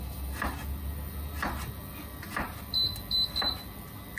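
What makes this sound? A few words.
induction hob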